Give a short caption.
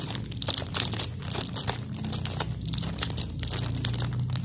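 Thin clear plastic bag of cooked paddy rice crinkling and crackling as it is gripped and pricked again and again with a needle, punching air holes so the Trichoderma culture inside can grow.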